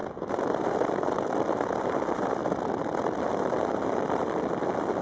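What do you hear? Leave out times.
Steady rush of tyre, wind and engine noise from a car travelling at speed on a sealed road.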